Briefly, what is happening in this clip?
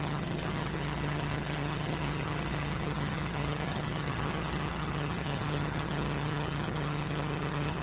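Troy-Bilt Pony lawn tractor's engine running steadily as the tractor drives across the lawn.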